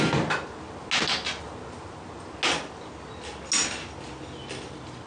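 Handling sounds from fishing tackle being picked up and sorted: four short knocks and rustles, the loudest a little before the end.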